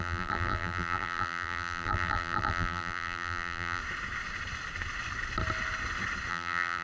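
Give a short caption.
Steady hiss of a body-worn camera moving over a snowy dirt track, broken by many irregular sharp clicks and knocks.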